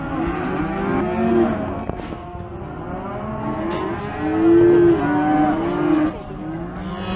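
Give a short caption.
Many cattle mooing, their calls overlapping one after another without pause, with a few sharp knocks between them.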